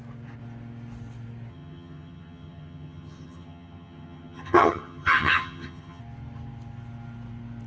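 A dog barking three times in quick succession about halfway through, while two dogs play.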